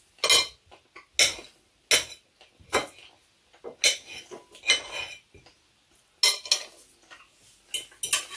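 Knife cutting surimi on a ceramic plate: the blade clinks and scrapes against the plate in a series of short, separate strokes, about one a second.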